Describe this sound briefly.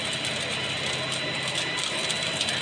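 Mobile flash butt rail welder in its flashing stage: a steady crackling of sparks arcing at the rail joint over the steady hum of the machine's engine.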